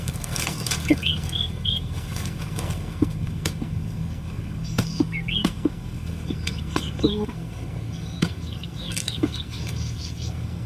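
Scattered sharp snaps and crackles of dry bamboo leaves and twigs as hands work around a bamboo shoot at the foot of the clump, with short high bird chirps now and then over a steady low hum.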